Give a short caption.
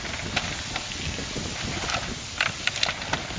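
Hard plastic floor panels clacking and knocking as they are set down and fitted together on asphalt.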